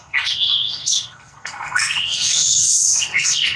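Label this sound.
animal calls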